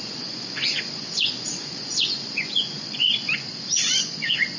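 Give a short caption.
Outdoor nature ambience: many short bird chirps over a steady, high-pitched insect trill.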